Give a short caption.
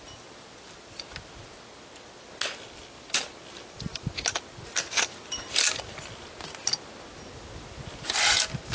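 Muzzle-loading a 12-gauge black-powder shotgun: scattered sharp clicks and taps as a short starter and a wooden ramrod knock against the steel barrel while the wads are seated.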